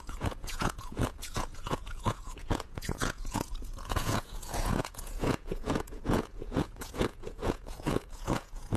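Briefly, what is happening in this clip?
Crushed ice, pressed into a lump, being bitten and chewed: rapid, unbroken crunching.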